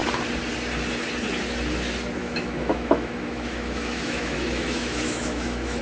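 Eating pancit canton noodles, mukbang-style: two light clicks of a utensil on dishware about halfway through, then wet slurping as a forkful of noodles is sucked in near the end, over a steady background hum.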